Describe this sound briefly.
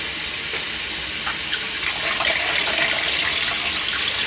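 Kitchen tap water pouring onto a wok full of clams in a stainless-steel sink, splashing and pattering over the shells as they are rinsed.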